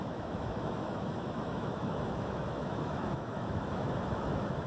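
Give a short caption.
Atlantic surf breaking and washing up the beach in a steady rush.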